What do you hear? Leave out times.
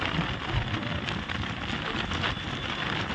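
Wind buffeting the microphone from a moving vehicle, with a low, uneven rumble of the vehicle and road.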